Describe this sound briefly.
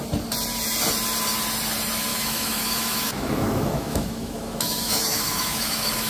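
Carpet extraction wand in use: a steady vacuum-motor hum under a loud rush of air and water being sucked up through the wand head as it is pulled across wet carpet.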